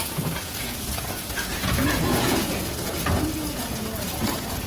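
Beaten egg sizzling on a flat iron griddle while a metal spatula scrapes and spreads it, with a few short clicks from the spatula.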